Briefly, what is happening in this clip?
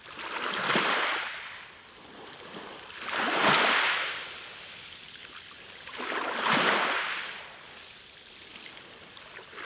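Water waves washing in.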